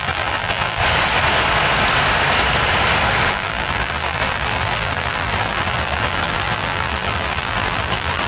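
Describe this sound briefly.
OO gauge model trains running round the layout's track, a steady whirring rattle.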